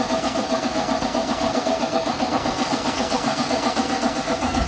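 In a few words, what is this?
diesel engine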